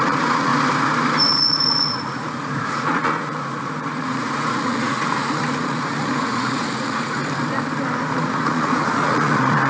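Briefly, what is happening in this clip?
Street traffic: a flatbed lorry's engine running as it passes close by, over a general street hubbub of voices.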